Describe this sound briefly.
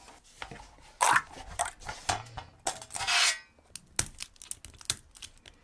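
White PETG 3D-printed part being worked off a textured steel build sheet with rubbing and scraping sounds.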